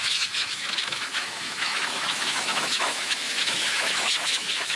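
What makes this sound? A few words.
air blow gun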